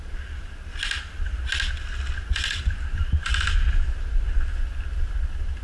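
Four short bursts of muffled airsoft gunfire, each a quick rattle of shots, coming about a second apart in the first half, over a low rumble of wind and handling on the camera housing.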